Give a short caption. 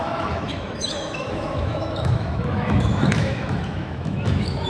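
Basketball game play on a hardwood court: a ball bouncing, sharp high sneaker squeaks and players' voices calling out in the gym.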